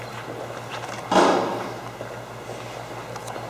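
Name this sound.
thump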